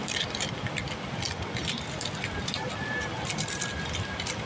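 Scattered light clicks and ticks, several a second, over a faint steady outdoor background; a faint thin whistle is held briefly twice near the middle.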